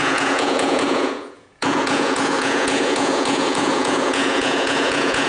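Hammer tapping rapidly on a Ryobi door latch installation kit tool, driving its cutter into the edge of a wooden door to cut out the latch-plate reveal. Several even taps a second, with a short pause about one and a half seconds in before the tapping resumes.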